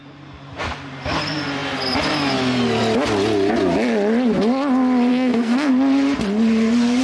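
Porsche 911 rally car's flat-six engine coming into a hairpin and powering out of it. The engine note falls on the approach, wavers through the turn, dips at two upshifts and climbs hard as the car accelerates away, with a brief high tyre squeal about one and a half seconds in.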